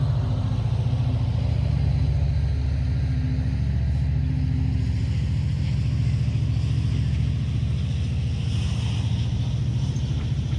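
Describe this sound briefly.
Freight train with Canadian National diesel locomotives.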